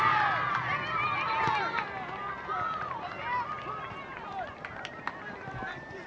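Several high voices shouting and calling over one another during a youth soccer game, loudest at the start and thinning out. A few sharp knocks cut through, one near two seconds in and two close together after five seconds.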